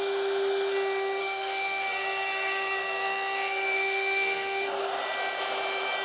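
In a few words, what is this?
router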